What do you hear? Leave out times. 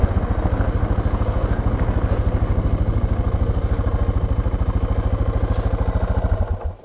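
Suzuki DR650's single-cylinder four-stroke engine slowing as the motorcycle rolls to a stop.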